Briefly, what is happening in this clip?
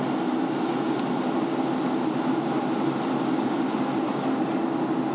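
Steady cabin noise of a jet airliner in cruise, engines and rushing airflow heard from inside the cabin: an even, unchanging low rumble.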